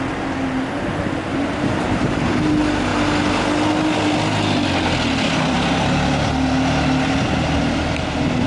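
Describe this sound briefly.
Heavy diesel vehicle engine running.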